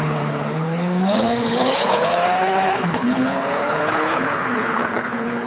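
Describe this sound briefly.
Ferrari F430's V8 pulling away under hard acceleration.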